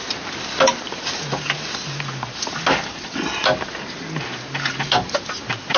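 A metal spoon clinking against a metal bowl and the pot's rim as liquid is ladled into a pot over a wood fire: about five sharp clinks at uneven intervals, roughly a second apart.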